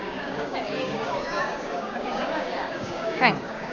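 A congregation chatting as people greet each other: a babble of many overlapping voices, with one voice briefly rising louder near the end.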